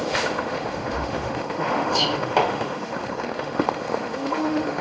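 Thick green banana stew in tomato sauce bubbling steadily in an aluminium pot, a continuous soft popping and burbling of bubbles breaking at the surface.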